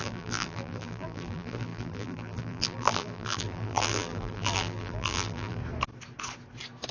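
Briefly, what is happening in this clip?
Close-up crunching and chewing of raw green vegetables, a whole cucumber among them, being bitten into.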